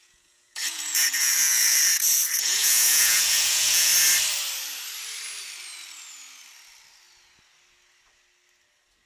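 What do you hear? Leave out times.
Angle grinder with a cutoff wheel cutting stainless steel woven wire mesh grate.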